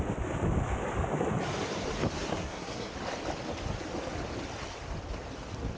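Wind buffeting the microphone over water rushing and splashing along a windsurf board's hull as it sails fast through choppy sea.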